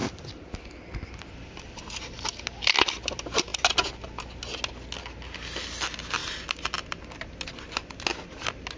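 Handling noise from a handheld recording device being picked up and repositioned: irregular crinkling, rubbing and small clicks, loudest about three seconds in.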